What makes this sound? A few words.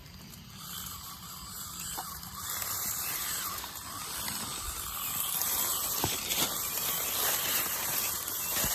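RC car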